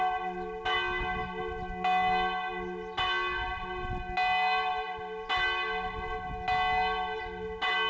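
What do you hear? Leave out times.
Large church bell (campanone), computer-driven, rung a distesa.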